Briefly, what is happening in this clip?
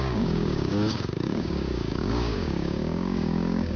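Enduro dirt bike engine revving up and down over and over as it is ridden hard, with scattered knocks and clatter.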